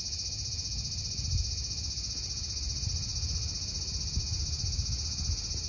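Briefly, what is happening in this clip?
Japanese cicadas (semi) singing: a loud, continuous shrill buzz that never breaks.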